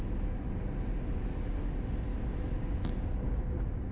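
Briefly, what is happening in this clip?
Ashok Leyland sleeper coach at highway speed, heard from inside the driver's cabin: the engine and road noise make a steady low drone with a faint steady whine.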